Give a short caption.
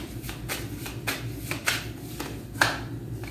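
A deck of tarot cards being shuffled by hand.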